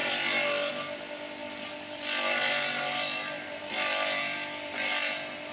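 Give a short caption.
Homemade forage shredder (chopper) built from used parts, running with a steady motor tone. Repeated surges of chopping and rattling come as bunches of leafy stems are fed into its hopper.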